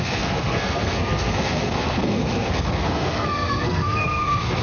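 Express passenger train running at speed, about 110 km/h, heard from inside the coach: a loud, steady rush of air and rumble of wheels on the rails.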